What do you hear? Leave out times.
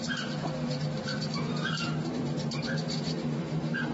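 Light metal clicks and taps from hands and tools working a coil-spring shock absorber in a spring compressor tool, over a steady low hum. Short, high, squeaky chirps come and go throughout.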